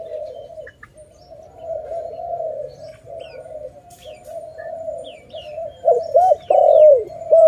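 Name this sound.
dove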